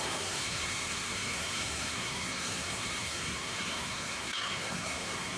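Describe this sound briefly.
Steady hiss of a hot pan of escovitch vegetables and white vinegar cooking on a gas burner.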